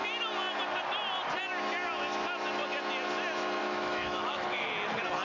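Arena goal horn sounding one steady chord for about five seconds, signalling a goal, then cutting off.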